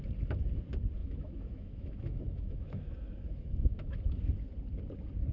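Wind buffeting the microphone aboard a small open boat at sea: an uneven low rumble, with a few light clicks and knocks.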